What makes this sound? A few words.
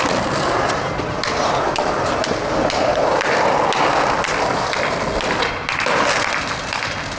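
skateboard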